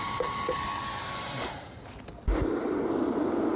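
Three sharp clicks over a steady hiss, then a steady rushing roar that grows louder: air being forced through the steel pipe into the charcoal fire of a homemade foundry melting zinc.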